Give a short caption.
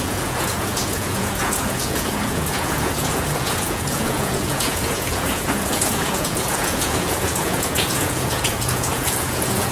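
Steady rain falling, a dense even patter of raindrops with many small sharp drop ticks.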